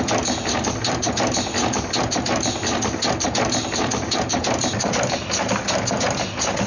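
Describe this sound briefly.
LEGO Technic compressed-gas piston engine, running on nitrogen gas boiled off from liquid nitrogen, driving a LEGO delta robot at a steady fast pace: a rapid, even clatter of plastic parts and piston strokes.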